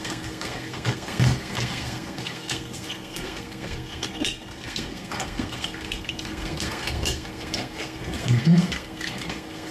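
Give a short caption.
Irregular clicks, taps and light clinks of small metal and plastic parts and wires being handled inside an opened Pioneer CT-520 cassette deck during a belt replacement.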